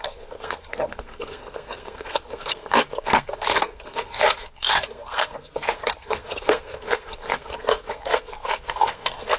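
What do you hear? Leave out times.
Close-miked eating sounds of a person chewing mutton curry and rice: wet smacking and a dense run of sharp mouth clicks throughout.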